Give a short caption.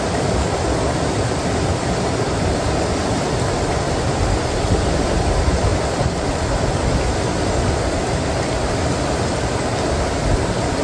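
Fast-flowing river water close to the microphone: a loud, steady rush with no break.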